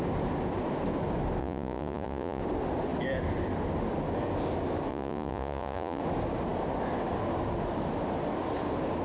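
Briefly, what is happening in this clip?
Steady rumble of road traffic crossing the bridge overhead.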